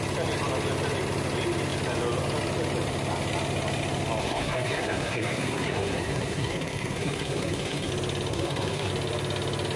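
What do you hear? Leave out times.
MÁV class V43 electric locomotive standing under the wire with its pantograph raised, its transformer and cooling fans giving a steady low hum.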